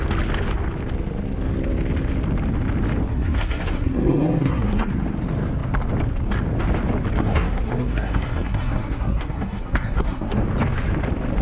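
Mountain bike descending a rough enduro trail, heard through an action camera: a steady heavy rumble of wind buffeting the microphone and tyres on the ground, with frequent sharp knocks and rattles as the bike rides over rocks and roots.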